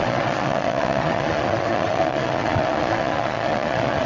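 Household refrigerator running: a steady mechanical hum with a held whining tone.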